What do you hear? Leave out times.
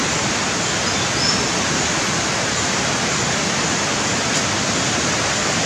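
Steady rush of the Periyar river's white water over rocks, a constant even roar.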